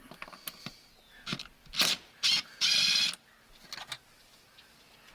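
DeWalt cordless drill run in three short bursts a little past halfway, the last one about half a second long, working at a screw on a dryer vent hood. Light clicks and knocks of handling come before.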